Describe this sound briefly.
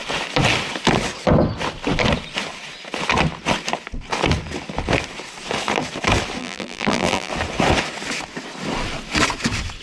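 Plastic roofing membrane rustling and crackling as it is spread out by hand over a plank deck, with irregular knocks from boots and knees on the boards.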